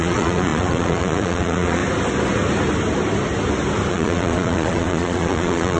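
Steady splashing and churning of water as a crowd of large fish thrashes at the surface of an open-top aquarium tank during feeding.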